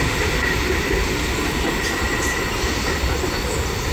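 New York City subway train running on the tracks: a steady rumble of wheels on rail, with a faint high wheel squeal.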